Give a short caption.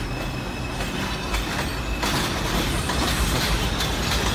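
R142-series New York City subway train pulling out of an elevated station. Its propulsion whine rises in steps as it starts off.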